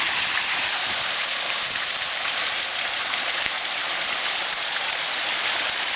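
Water flowing steadily through a shallow stone-lined channel: an even hiss with no let-up, and one faint click about two thirds of the way through.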